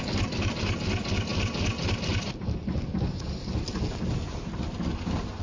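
A vehicle engine idling steadily with an even low chugging.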